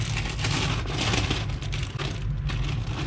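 Plastic bag crinkling and rustling as food scraps are shaken out of it onto worm bin bedding, over a steady low hum.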